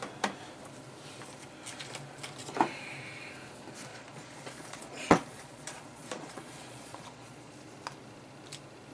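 Scattered small clicks and knocks of hands handling things on a workbench, the loudest a sharp knock about five seconds in.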